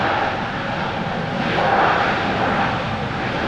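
Jet engines of a Boeing 777-200ER on its landing roll: a steady, loud rush of engine and air noise that swells a little about one and a half seconds in.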